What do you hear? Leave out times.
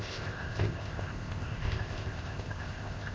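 Steady low room hum with a low rumble, broken by a few faint short clicks and rustles.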